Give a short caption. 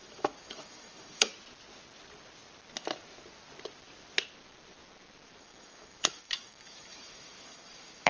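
Irregular sharp clicks and snaps of plastic Lego parts from a Lego crossbow pistol being handled and worked.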